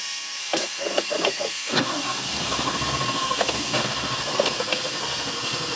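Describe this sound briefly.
Car engine running, heard from inside the cabin, its pitch rising and falling a couple of times as it is revved, with a few clicks early on.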